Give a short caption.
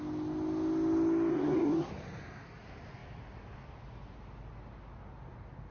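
Honda Accord 3.5 L V6 with a Takeda short ram intake accelerating past, its engine note climbing steadily in pitch and growing louder.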